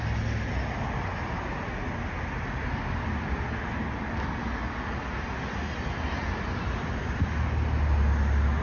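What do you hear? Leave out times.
Steady road traffic noise with a low vehicle engine hum underneath.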